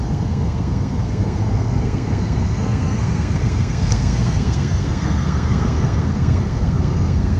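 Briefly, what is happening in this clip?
Strong wind rumbling on the microphone, mixed with the distant jet noise of an American Airlines Airbus A319-115's CFM56 engines on final approach, growing a little stronger as it nears.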